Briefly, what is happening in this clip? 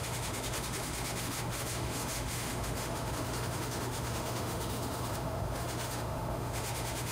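Graphite pencil shading on sketchbook paper: continuous scratchy back-and-forth strokes as an area of the drawing is darkened.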